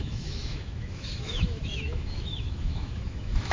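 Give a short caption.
Small birds chirping: short, high, curved chirps scattered through, over a low rumble.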